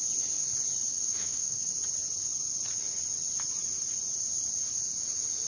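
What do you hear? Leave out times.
Steady, high-pitched chorus of insects.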